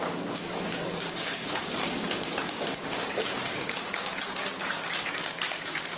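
A dense, irregular patter of many camera shutters clicking at once, over crowd murmur and a low steady hum.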